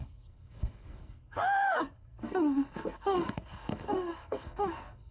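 A series of vocal cries, each falling in pitch: a long, loud one about one and a half seconds in, then five shorter ones about every two-thirds of a second. A couple of soft knocks come before them.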